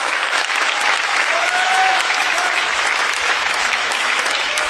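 Congregation clapping their hands: dense, steady applause from many people.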